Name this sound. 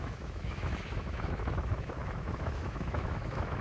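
wind and water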